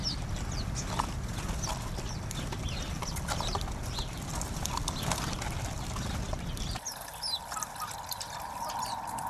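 House sparrows chirping, with many short chirps over a low steady rumble. About six and a half seconds in, the rumble stops suddenly and water trickling from a small spout into a stone bird bath comes in, with the chirps going on over it.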